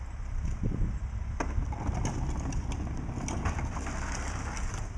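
A rear-loader garbage truck's diesel engine runs with a steady low rumble. Over it come scattered light clicks and clatter as a plastic trash cart is wheeled over wet pavement to the hopper.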